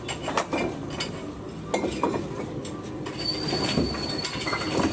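Broken bricks being lifted and tossed onto a pile of rubble, clattering and clinking in a string of irregular knocks. A thin, steady high tone sounds for about two seconds in the second half.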